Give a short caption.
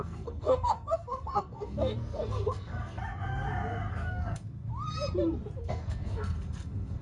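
Rubber chicken squeak toys squawking as they are bitten and squeezed.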